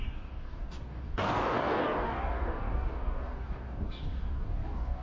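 A sudden loud rushing hiss starts about one and a half seconds in and dies away over the next two seconds. Birds chirp briefly before and after it.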